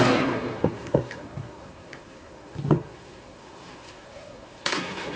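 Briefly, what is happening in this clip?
Hands working on a plastic coolant expansion tank.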